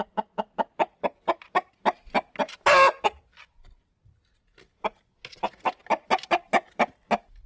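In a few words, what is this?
rooster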